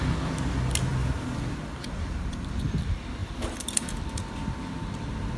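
Small plastic and metal phone parts handled on a repair bench: a sharp click about a second in and a few more clicks and taps around four seconds, over a steady low hum.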